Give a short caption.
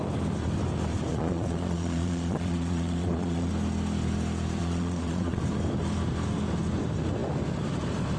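ATV engine running steadily while riding, a continuous low motor hum with a slight shift in pitch now and then.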